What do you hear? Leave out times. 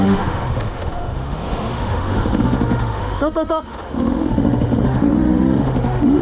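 KTM 250 EXC two-stroke dirt bike engine revving up and down over and over, its pitch rising and falling with each blip of throttle as the bike works over rocky ground.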